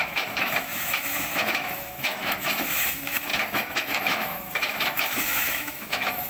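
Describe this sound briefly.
An excavator running steadily under load while its bucket chops and crushes an oil palm trunk into chips: a continuous engine tone under many rapid cracks and crunches of splintering wood.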